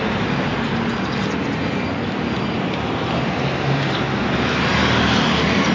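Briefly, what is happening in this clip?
Steady road traffic on a highway: cars and jeepneys driving past, with engines running and tyres on the road.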